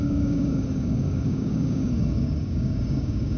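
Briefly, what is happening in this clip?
Electric ducted fans of a 90mm Freewing A-10 model jet whining over rushing air, heard from an onboard camera, their pitch stepping up and down with throttle during a low approach.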